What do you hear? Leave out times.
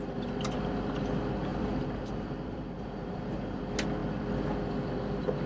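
Sherp ATV's diesel engine running steadily as it drives through woodland undergrowth, with a couple of faint clicks.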